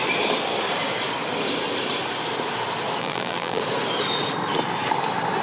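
Steady outdoor background noise with scattered faint, short high chirps, and a small click about five seconds in.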